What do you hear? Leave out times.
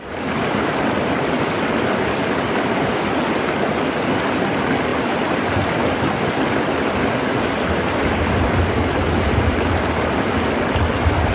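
Shallow, stony river rushing steadily over rocks in small rapids.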